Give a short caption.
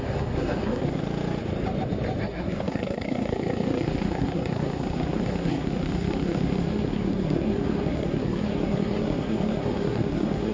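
Kart engine running hard under throttle, its pitch climbing slowly along a straight.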